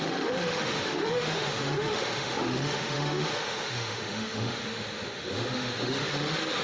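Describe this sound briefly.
Jeep Wrangler YJ engine revving hard again and again as it churns through deep muddy standing water, with a steady hiss of water and mud thrown by the wheels.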